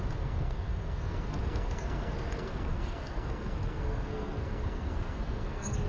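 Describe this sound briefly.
City street traffic heard from a moving electric scooter: a steady low rumble of wind and road noise, with the engine notes of passing vehicles rising and falling.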